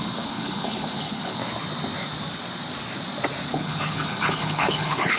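Steady insect buzzing throughout. In the second half a dog gives a low growl, with a few light knocks and scuffles as the dogs tussle over a ball.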